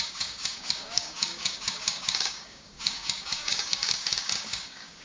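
Airsoft guns firing in rapid strings of sharp, even clicks, with a short pause about two seconds in before the clicking resumes.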